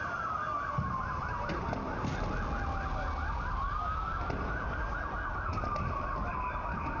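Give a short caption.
Emergency vehicle siren wailing in slow cycles, each a quick rise and a long slow fall, over a constant noisy background.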